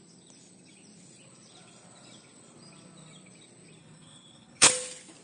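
A single rifle shot fired through a scoped hunting rifle about three-quarters of the way in: one sharp crack with a brief ringing tail, over faint insect and bird chirps.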